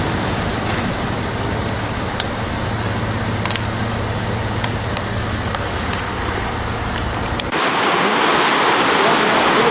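Steady outdoor background noise with a low hum and a few sharp clicks, then, after an abrupt cut about seven and a half seconds in, the heavy rushing of water thrown from the Itaipu Dam spillway.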